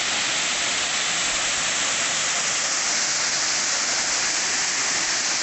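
Waterfall pouring over a smooth rock ledge into a pool: a steady rushing hiss of falling water.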